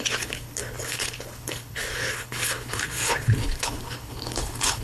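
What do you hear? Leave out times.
Close-miked eating: bites into a paper-wrapped Aloha burger with lettuce, bacon and pineapple, with crunching, chewing and crinkling of the paper wrapper in irregular snaps and crackles.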